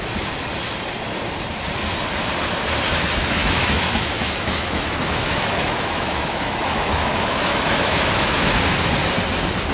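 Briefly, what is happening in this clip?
Freight train of tank cars rolling past at close range: steady noise of steel wheels running on the rails.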